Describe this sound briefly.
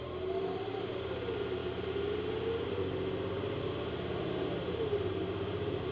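Orion VII NG transit bus's Cummins ISL diesel engine and Allison B400R automatic transmission under way.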